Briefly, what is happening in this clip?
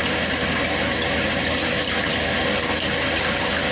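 Aquarium water circulating: steady trickling and splashing with a low steady hum beneath.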